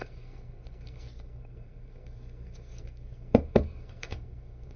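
Light clicks and taps of glossy chrome trading cards and their plastic holders being handled and sorted. There are a few sharper clacks between about three and four seconds in, over a faint low steady hum.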